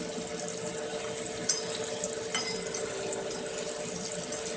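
Cauliflower florets sizzling as they deep-fry in hot oil in an aluminium kadai, with a couple of light clicks of a steel spatula turning them. A steady hum runs underneath.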